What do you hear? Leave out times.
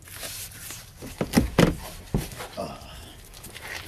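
Rustling as an oily gloved hand is wiped clean with a rag.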